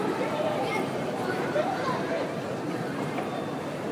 The Western wall. Where "the divine presence is always present"
22 October 2013